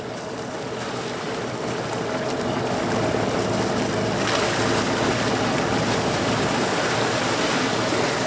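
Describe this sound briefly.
Tall-ship schooner's auxiliary engine running at low power with a steady low hum while it manoeuvres in to dock, under a broad rush of wind and water.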